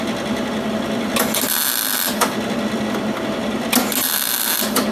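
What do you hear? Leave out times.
A few hammer-on-dolly taps on sheet steel.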